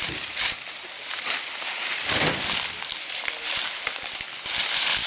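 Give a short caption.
Dry, cut sugarcane stalks rustling and crackling as they are handled and piled onto a loading cart.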